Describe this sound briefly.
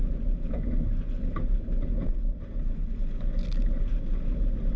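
Strong wind buffeting the camera's microphone as a loud, steady low rumble, with water rushing and splashing along a Sunfish sailboat's hull as it sails fast in heavy wind.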